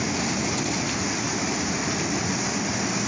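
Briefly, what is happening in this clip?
Log flume water rushing steadily down the chutes and through the channel, a constant splashing noise.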